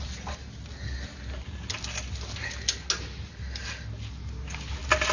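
Scattered light metallic clinks and rattles of hand tools and suspension parts being handled, with a denser burst of clinking near the end, over a steady low hum.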